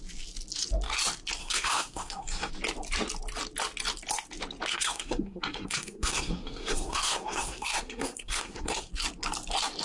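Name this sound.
chewing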